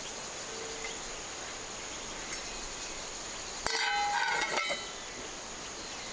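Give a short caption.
A knife being batoned through firewood with a wooden stick.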